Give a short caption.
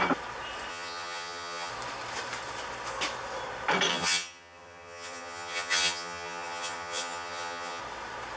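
Hydraulic shop press squeezing a scrap metal part.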